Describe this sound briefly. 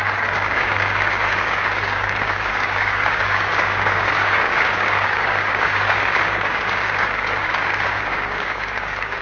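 Studio audience applauding.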